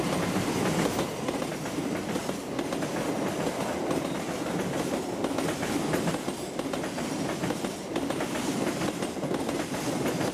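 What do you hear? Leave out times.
Diesel locomotive hauling a passenger train, its engine droning.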